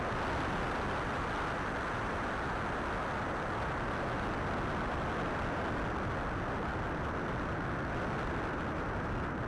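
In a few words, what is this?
model aircraft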